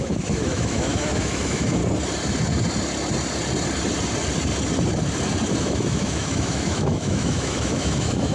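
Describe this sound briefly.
Honda XR250 dirt bike's single-cylinder four-stroke engine running under way, heard from the rider's seat.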